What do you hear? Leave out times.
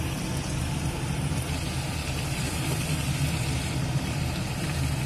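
Chicken pieces sizzling in hot oil and masala in a frying pan as they are turned with a wooden spatula, over a steady low mechanical hum.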